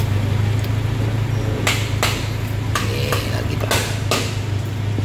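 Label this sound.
forklift engine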